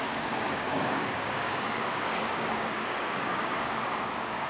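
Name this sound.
ambient noise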